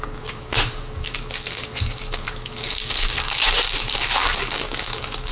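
Foil trading-card pack wrapper crinkling and tearing as it is pulled open by hand, after a couple of sharp clicks.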